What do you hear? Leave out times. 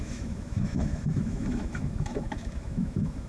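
Small boat's engine.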